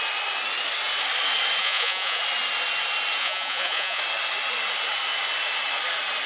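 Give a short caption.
Electric power tool carving a block of ice: a steady high-pitched motor whine that wavers up and down as the tool bites, over a hiss of ice chips spraying off the block.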